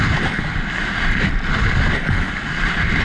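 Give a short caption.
River water rushing through a riffle around a kayak, with paddle strokes splashing and a few short sharp knocks scattered through.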